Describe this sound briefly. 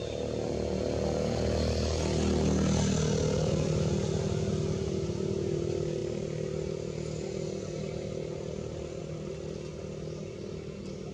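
A motor vehicle's engine passing by.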